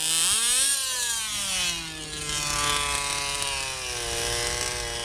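Small model engines of a multi-engine RC micropulling tractor running on the stand. They rev up to a peak about a second in, fall back, then run at a steady, slowly easing speed.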